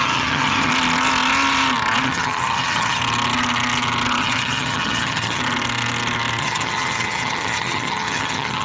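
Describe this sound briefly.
Gas RC boat's two-stroke engine idling steadily at close range.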